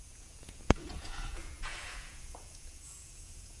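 A single sharp click about a second in, then light handling noises. Near the end a faint high hiss of gas begins as the test rig is opened to energize the regulator.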